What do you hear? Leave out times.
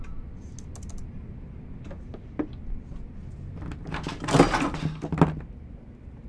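A tangle of cables rustling and clattering as it is pulled out of a table's cable box, in two noisy spells.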